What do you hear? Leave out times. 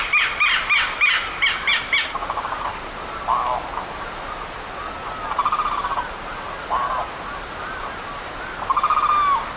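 Rural early-morning ambience of birds calling.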